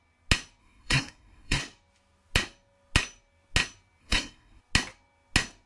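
Steel hammer blows, about ten strikes at a steady pace of just under two a second, each with a short metallic ring. The hammer is driving the old ball joint out of a Ford F-150 4x4 steering knuckle clamped in a bench vise, and the joint is moving.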